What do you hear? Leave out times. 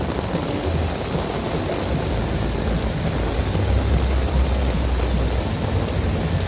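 Steady rain falling, an even hiss of water on hard surfaces, with a low rumble that comes and goes underneath.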